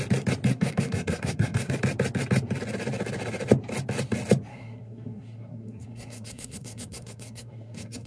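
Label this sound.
wire brush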